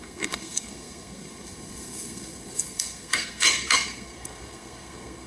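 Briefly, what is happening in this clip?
Sharp little clicks and taps of small plastic containers against a glass dish as glitter is tipped out onto slime, with a soft hiss of pouring glitter just before them. A few light clicks early.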